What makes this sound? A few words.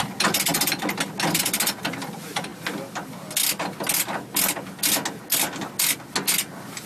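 ratchet wrench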